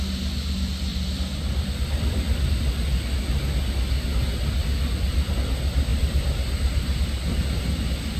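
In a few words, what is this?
rumble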